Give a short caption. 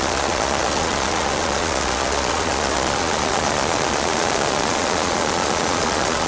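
Loud, steady noise of a ship's engine-room machinery running, dense from deep rumble to hiss.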